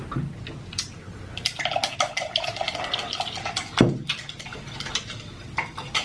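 Slurping and drinking leftover broth from a ramen bowl, with scattered clinks of the bowl and utensils. A sharp knock comes about four seconds in.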